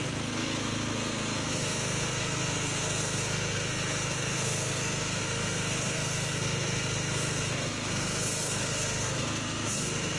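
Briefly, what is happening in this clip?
Pressure washer running steadily while an MTM foam cannon on its lance sprays thick snow foam, the pump's drone under the hiss of the spray. The pump's note shifts briefly a few times.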